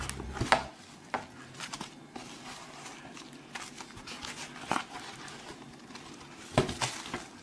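Rummaging through a cardboard care-package box: packing rustles and crinkles, with several sharp knocks as items bump each other and the table.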